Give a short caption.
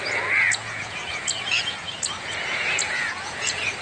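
Birds calling and chirping, many short overlapping calls over a quiet outdoor hiss.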